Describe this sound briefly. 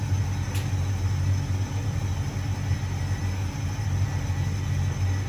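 Hotpoint Reversomatic 9327 vented tumble dryer running on low heat: a steady, even rumble of the turning drum and motor, with a few faint ticks.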